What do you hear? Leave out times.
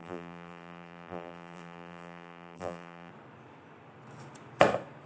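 Cardboard smartwatch box being handled, giving six dull knocks and taps.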